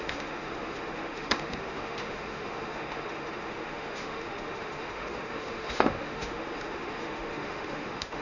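Light clicks and knocks of small craft materials being handled on a tabletop: a quick run of about five clicks near the start, a single tap about one and a half seconds in and a louder knock a little past the middle, over a steady background hiss.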